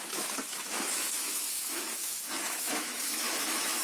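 Coal-stove ashes pouring and sliding out of a metal ash pan onto the ground in a steady hiss, with a few knocks from the pan.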